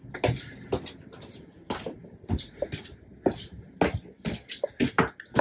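Footsteps walking along the hard floor of an empty train carriage, about two steps a second.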